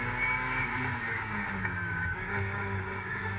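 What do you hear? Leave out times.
Competition car's engine heard from inside the cabin, running hard on track. The revs climb and fall repeatedly as the car accelerates, shifts and slows for the turns, with the pitch dropping sharply several times.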